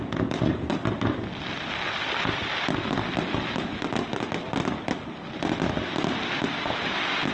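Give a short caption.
Aerial firework shells from a Pains Fireworks display bursting in a rapid barrage: dozens of sharp bangs, some close together.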